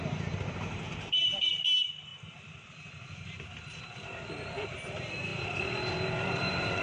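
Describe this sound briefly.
Street traffic.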